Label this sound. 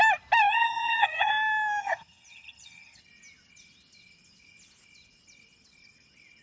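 rooster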